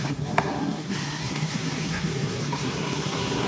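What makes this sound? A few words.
ambience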